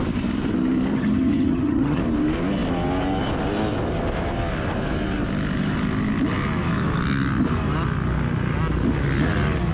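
Yamaha motocross bike's engine running hard and revving up and down as it is ridden along the track, heard from a camera mounted on the bike.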